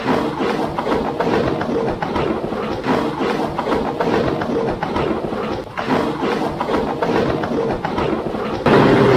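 A rider's tube rushing down a water slide: a loud, steady rumble of running water and rattling knocks. It suddenly gets louder about eight and a half seconds in.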